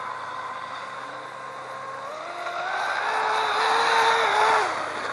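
Radio-controlled tunnel-hull racing boat's motor whining as it runs across the water. Its pitch climbs about halfway through, it grows loudest, and then the pitch drops and it fades shortly before the end.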